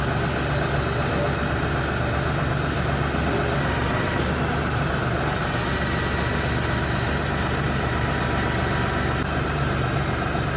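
Tractor diesel engine idling steadily.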